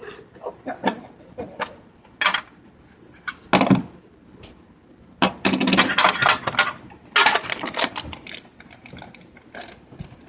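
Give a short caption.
Fidget spinners clicking and clattering as they are handled and set down on a wooden table, with stretches of plastic packaging crinkling as a package is torn open.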